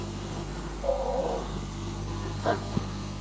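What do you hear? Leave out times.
Short dog-like yips and whimpers, scattered irregularly.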